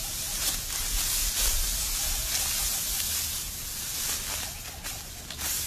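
Dry, ripe wheat stalks rustling and crackling as they are cut by hand with sickles and gathered into bundles. A crisp swish or crunch comes every second or so.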